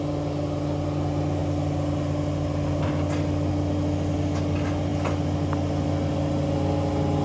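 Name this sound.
engine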